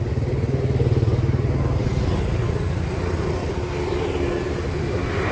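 A motor vehicle's engine running steadily, with a low hum that gets a little louder about a second in.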